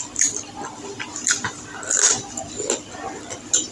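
A person eating rice and curry by hand: chewing with soft wet smacks, and fingers mixing the food on a ceramic plate. Short clicks come at irregular intervals, the sharpest about two seconds in.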